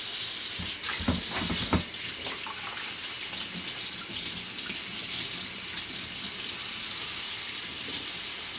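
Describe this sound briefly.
Kitchen tap running into a plastic basin in a stainless steel sink while hands swish and rinse a bunch of paragis (goosegrass) in the water, with splashing and a few short knocks.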